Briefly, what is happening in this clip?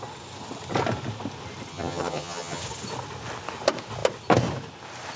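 A string of separate knocks and clunks from a pickup truck's doors and a plastic dog crate on its back seat being handled.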